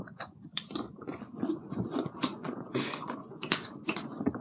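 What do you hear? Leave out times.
Close-up crunching and chewing of Pringles crisps, a run of irregular sharp crunches.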